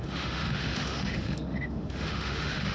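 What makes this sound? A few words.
fishing reel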